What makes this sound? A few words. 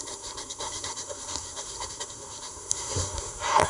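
marker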